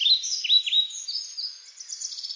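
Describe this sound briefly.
Songbirds chirping.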